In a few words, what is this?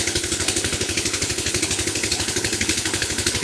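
engine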